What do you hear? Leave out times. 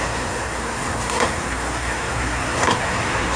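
Persimmon bonsai root ball being worked apart by hand while repotting.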